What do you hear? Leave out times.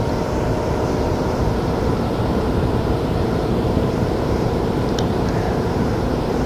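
Steady hiss and low hum of a small audio cassette recording's background noise.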